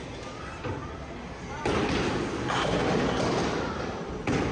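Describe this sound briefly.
Bowling alley noise: bowling balls thudding and knocking, with several sharp knocks spread through and stretches of denser clatter, over background voices.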